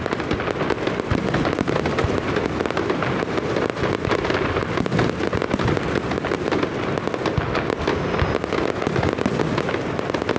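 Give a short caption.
Pirotecnia López aerial fireworks display: a dense, continuous crackle of many small reports, with louder pops scattered irregularly through it.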